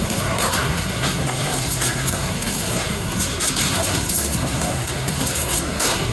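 Two metal spatulas scraping and clicking on a teppanyaki iron griddle as mutton, onion and green onion are tossed and stir-fried, over a steady low mechanical hum.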